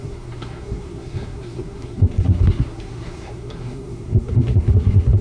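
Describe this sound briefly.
Computer mouse scroll wheel being turned in quick spurts, heard as runs of rapid low thumps.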